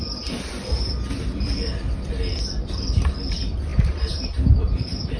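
A cricket chirping steadily, about two short high chirps a second, over a low rumble.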